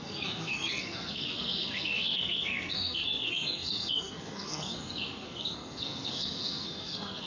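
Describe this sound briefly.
A songbird singing.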